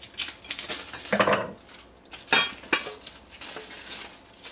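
Amber Corning Visions glass-ceramic pot and its glass lid being handled: a string of short clinks and knocks of glass against glass and the cutting board, with crinkling of the plastic wrapping being taken off.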